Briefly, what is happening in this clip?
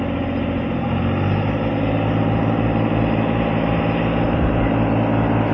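A steady motor drone with a low hum.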